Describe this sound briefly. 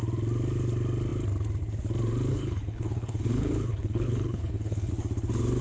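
Dirt bike engine running while riding, the revs rising and falling again and again as the throttle is opened and eased off.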